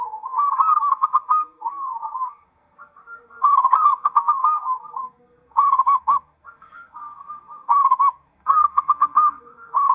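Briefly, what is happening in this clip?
Zebra dove (perkutut) singing.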